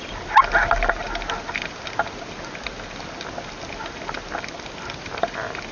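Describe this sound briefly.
Underwater sound from a band-powered carbon speargun.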